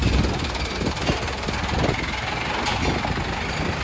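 Light cargo truck's diesel engine running at low revs close by as the truck creeps forward, a steady low rumble that is loudest right at the start.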